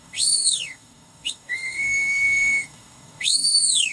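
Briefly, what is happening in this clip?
Sheepdog handler's whistle commands directing a herding dog.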